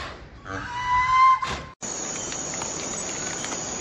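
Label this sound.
bush cricket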